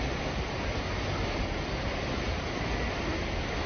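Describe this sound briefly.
Water splashing and rushing in a shallow stream as a child swims through it, a steady churning noise.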